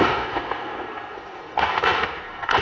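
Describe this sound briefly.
Aerial fireworks shells bursting overhead: about six sharp bangs, several in quick pairs, each trailing off in a rolling echo.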